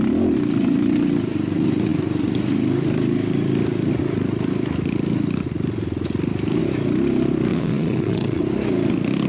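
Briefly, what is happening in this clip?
Honda Wave 125 underbone motorcycle's single-cylinder four-stroke engine being ridden off-road, its revs rising and falling under load.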